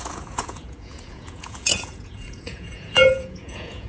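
A single sharp, ringing clink about three seconds in, as the compost scoop knocks against the terracotta flowerpot, with faint rustling and scraping of compost being scooped before it.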